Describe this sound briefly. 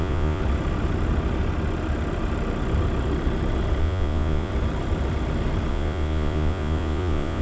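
Car driving through city traffic.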